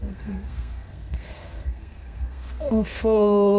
Binga Craft Centre, Binga, Zimbabwe - Barbara Mudimba - baskets for offerings, food and decor...
Traditionally, Barbara tells us, the baskets may be used for food and eating or, to give offerings to the ancestors; large, robust baskets are used for seeds in agricultural work. Today, basket weaving is appreciated as an art in its own right.
9 November 2012